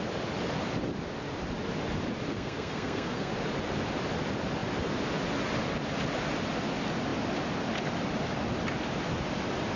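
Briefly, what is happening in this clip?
Heavy surf breaking along a rocky shore, a loud steady rush of whitewater, with wind buffeting the microphone.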